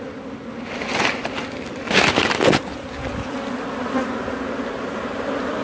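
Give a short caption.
A swarm of Indian honey bees buzzing around an opened hive.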